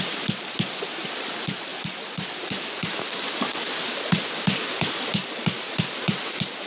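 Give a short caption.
Condor Bushlore bushcraft knife, a carbon-steel blade, chopping into the trunk of a small live tree.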